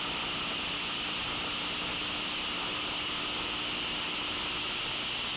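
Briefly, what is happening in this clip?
A 2000 Suzuki SV650's 645 cc V-twin engine running under way, recorded from the handlebars. Its note shifts in pitch several times as the revs change, under a loud, even hiss of wind and road noise.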